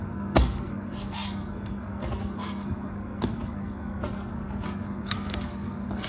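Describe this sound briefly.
Kinetic sand crunching and crumbling as it is pressed, broken apart by hand and cut with a small knife.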